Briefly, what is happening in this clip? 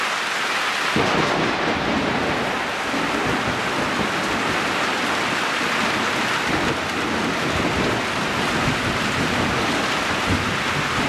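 Heavy downpour hissing steadily.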